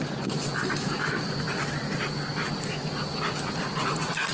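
Two dogs faintly heard as they run after a child, with a few short, soft dog noises and a click, over a low steady hum.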